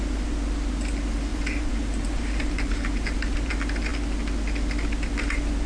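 Computer keyboard being typed on: quick, irregular key clicks starting about half a second in and bunching up toward the end, over a steady low hum.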